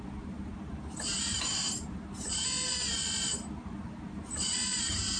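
A 1/16 Huina K336GC RC excavator's small electric drive whining in three bursts of about a second each as it is worked from the transmitter, with a sharp click during the first burst.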